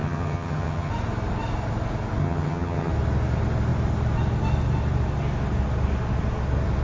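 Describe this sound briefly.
Heavy diesel trucks running at steady road speed: a continuous low engine drone with tyre and road noise.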